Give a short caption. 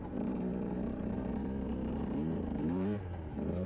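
Enduro dirt bike engine heard from the rider's position, revving up and dropping back again and again as the bike accelerates, shifts and slows along the trail.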